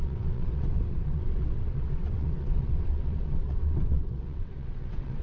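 Steady low rumble of tyre and road noise inside a Tesla Model 3's cabin, driving on a rain-soaked highway at about 45 mph. It eases slightly about four seconds in.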